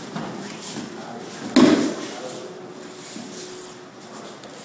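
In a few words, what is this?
body fall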